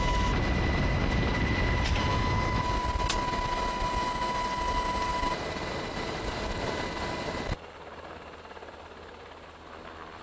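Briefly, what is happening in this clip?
Inside a UH-60 Black Hawk helicopter.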